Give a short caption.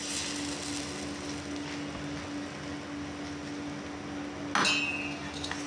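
Ragi dosa batter hissing on a hot cast-iron tawa as a steel ladle spreads it.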